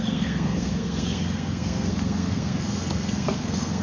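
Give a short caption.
A steady low engine hum, like a motor vehicle running nearby.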